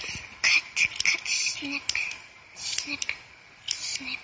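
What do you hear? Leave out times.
Small scissors with red plastic handles snipping through a doll's hair.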